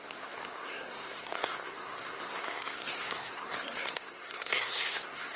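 Dry forest litter and plants crunching and rustling, in irregular bursts that grow louder from about two and a half seconds in.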